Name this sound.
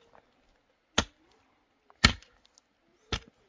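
pickaxe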